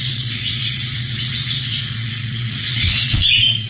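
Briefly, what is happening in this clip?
Birdsong playing through a TV's speakers: repeated high chirps and trills over a faint steady hum.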